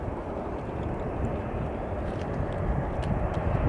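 Boeing 767-300ER jet engines running at a distance, a steady low rumble that grows a little louder near the end.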